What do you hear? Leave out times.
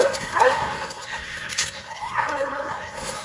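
Foxhound baying from the brush.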